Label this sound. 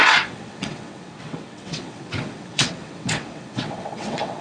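clatter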